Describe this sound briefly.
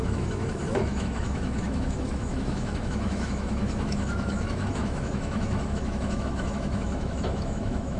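Engine of a truck-mounted hydraulic hive loader running steadily at a low idle.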